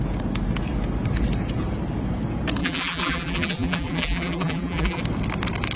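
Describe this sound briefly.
A small blade cutting and scraping into a ball of layered tape wrapped in clear plastic film, with dense crackling and tearing as it slices through the layers.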